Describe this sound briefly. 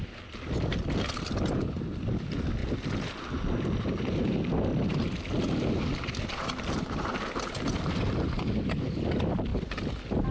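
Mountain bike riding fast over a dirt trail: wind rushing over the microphone, with tyre noise and the bike rattling and knocking over bumps.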